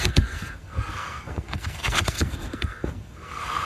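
Handling noise from a hand-held phone: a few sharp knocks near the start and again about two seconds in, with brushing and rustling between them as a hand moves over the phone close to its microphone.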